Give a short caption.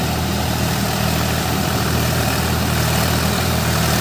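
Sonalika tractor's diesel engine running steadily under load as it drives a Shaktiman rotavator puddling a flooded paddy field, a continuous low engine hum.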